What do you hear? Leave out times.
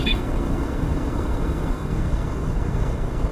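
Royal Enfield Meteor 350's single-cylinder engine running steadily at road speed.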